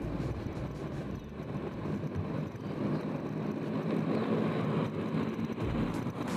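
Urethane inline-skate wheels (90 mm) rolling over coarse asphalt, a steady rolling noise.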